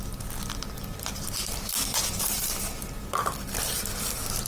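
Thin plastic protective sleeve crinkling and rustling as a smartphone is handled and slid out of it, with scattered light clicks and a sharper click about two seconds in.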